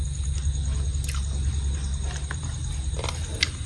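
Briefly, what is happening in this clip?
A person chewing and smacking his lips while eating cooked chicken by hand, with scattered short wet clicks over a steady low hum.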